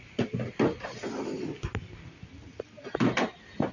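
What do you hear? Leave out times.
Irregular short knocks and clicks, about nine of them.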